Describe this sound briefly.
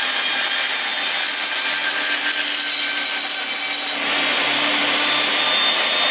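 Band saw running, its blade cutting through wooden blocks in a series of cuts with brief pauses between them.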